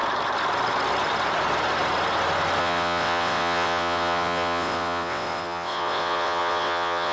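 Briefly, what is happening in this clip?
Underfloor diesel engine of a KiHa 200 series railcar idling steadily with a rattling clatter.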